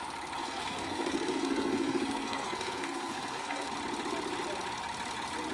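Small 2 ft gauge diesel locomotive's engine idling, its note swelling twice, about half a second in and again near the end.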